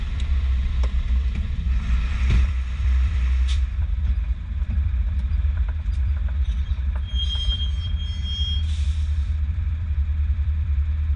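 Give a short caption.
Fendt 512 tractor engine droning heard inside the cab.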